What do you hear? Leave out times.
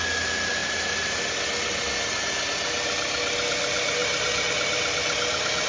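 2005 Toyota Camry's 2.4-litre four-cylinder engine idling steadily with its newly replaced alternator and belt-driven accessories turning, a faint steady whine running over the idle.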